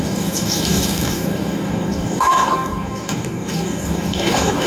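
Water pouring in a stream into simmering masala gravy in a frying pan. About two seconds in, a single ringing metal clink, the loudest sound, then a steel spatula stirring and scraping the pan near the end.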